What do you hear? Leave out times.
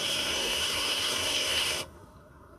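Vape mod fired during a long draw.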